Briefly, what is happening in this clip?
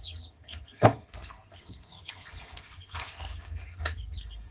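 Chickens peeping and chirping, with many short high-pitched calls throughout.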